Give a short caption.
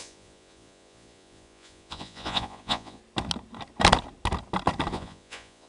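Bell peppers set down and handled on a thin plastic cutting board on a wooden table.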